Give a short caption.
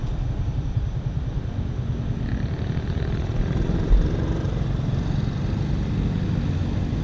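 Steady city road traffic noise from passing cars and motor vehicles, heard from a moving bicycle.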